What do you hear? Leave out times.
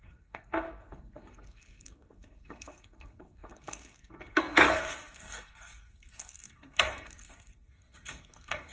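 Handling noises of gloved hands working a resin-wetted carbon fiber wad out of a metal trough and into an aircraft control surface's trailing edge: scattered knocks and bumps with rustling in between.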